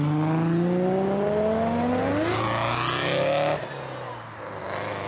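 Turbocharged modified car accelerating hard away, its engine note climbing steadily for nearly three seconds and then revving higher briefly. The note drops off suddenly about three and a half seconds in, and a steadier, lower engine note follows.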